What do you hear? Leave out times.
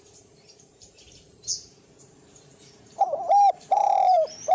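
Spotted dove cooing loudly.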